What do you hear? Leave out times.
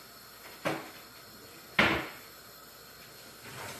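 Several sharp knocks and thuds like cupboard doors shutting.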